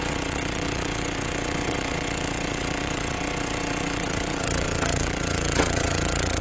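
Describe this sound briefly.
Small gasoline engine of a 32-ton Performance Pro log splitter running steadily.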